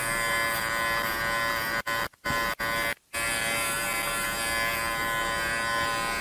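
Cordless electric pet clipper with a guide comb running steadily as it trims a small dog's coat: a faint, even buzz. The sound cuts out briefly a few times between about one and a half and three seconds in.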